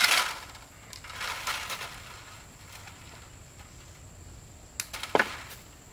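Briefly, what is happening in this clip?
Rustling and handling noises of outdoor work with wood and leaves.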